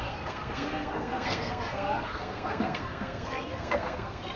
Soundscapes > Urban
250730 162907 PH Night market in Calapan
Night market in Calapan city. I made this recording in a small outdoor market where you can find many kinds of street food (called night market even if it’s also opened in the afternoon and evening), in the downtown of Calapan city (oriental Mindoro, Philippines). One can hear the vendors selling their yummy food, as well as lots of customers (mostly students) passing by, chatting and buying. Recorded in July 2025 with a Zoom H5studio (built-in XY microphones). Fade in/out applied in Audacity.
afternoon, ambience, atmosphere, busy, buyers, buying, Calapan-city, conversations, customers, evening, field-recording, food, hubbub, lively, market, outdoor, people, Philippines, sellers, selling, soundscapes, street-food, students, urban, vendors, voices, walla